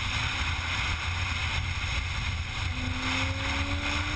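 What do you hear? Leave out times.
Sports car engine under track driving, its note climbing in pitch and dropping back several times as the car accelerates and lifts or shifts, buried under heavy wind and road noise on a camera mounted outside the car.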